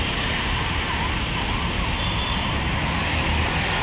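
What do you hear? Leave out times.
Steady roadside traffic noise, a dense low rumble with hiss, starting suddenly and holding steady.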